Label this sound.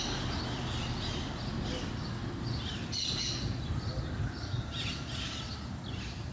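bird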